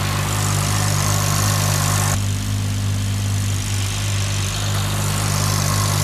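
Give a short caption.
Toyota 2JZ straight-six engine idling steadily.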